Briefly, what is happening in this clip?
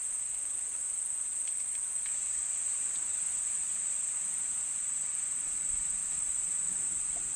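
Insects buzzing in a steady high-pitched chorus.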